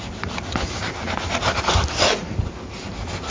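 Kitchen knife slicing the peel and white pith off a pink pomelo on a wooden chopping board: faint, intermittent scraping cuts with a few light clicks.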